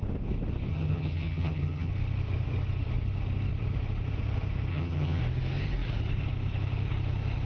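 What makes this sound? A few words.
motorcycle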